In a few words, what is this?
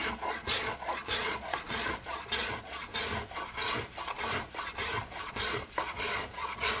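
hand plane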